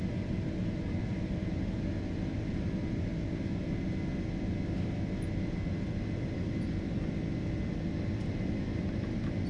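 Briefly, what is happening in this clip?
Boeing 767-300ER's jet engines at takeoff thrust during the takeoff roll, heard from inside the cabin: a loud, steady rumble with steady engine tones.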